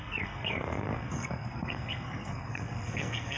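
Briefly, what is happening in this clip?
Ducklings peeping: short, falling peeps scattered through, over a low steady hum.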